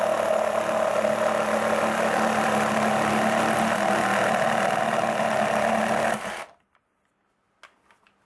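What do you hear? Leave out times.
Makita JR144DRF 14.4 V cordless reciprocating saw with a Z-saw wood-cutting blade sawing through a 2x4 board clamped in a vise.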